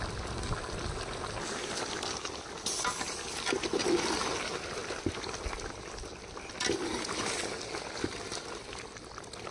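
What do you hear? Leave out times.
A large aluminium pot of chicken-feet curry boiling, bubbling steadily.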